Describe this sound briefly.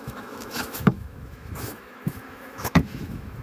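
Honeybees buzzing around open hive boxes, with several irregular sharp wooden knocks as frames and boxes are handled and the bees are shaken off the frames.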